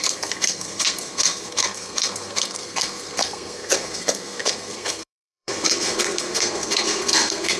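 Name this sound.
dog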